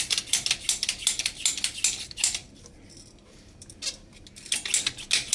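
Plastic pipe cutter cutting through white PEX water pipe. The cutter clicks quickly, about five a second, for roughly two and a half seconds, pauses, then clicks again near the end.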